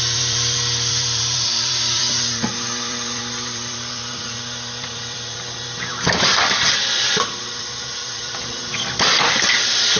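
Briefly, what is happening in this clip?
Vibratory bowl screw feeder buzzing with a steady low hum under loud air hiss.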